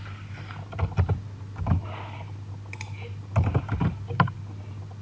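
Computer keyboard keystrokes and mouse clicks in small scattered clusters, over a steady low hum.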